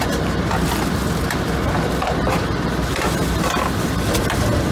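Scattered light clicks and clinks of cooking utensils against a ramen bowl and pots while a bowl of ramen is finished off. Several of them ring briefly, over a steady low hum.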